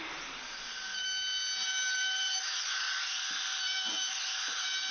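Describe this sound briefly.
Festool Domino XL joiner running with a steady whine, plunging into wooden rails again and again, its pitch sagging under load with each cut.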